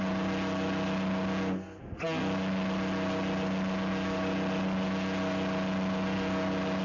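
Ship's horn of the liner MS Sagafjord sounding long, loud blasts of a deep, steady tone. The blast breaks off for a moment about one and a half seconds in, sounds again for about five seconds, and stops near the end.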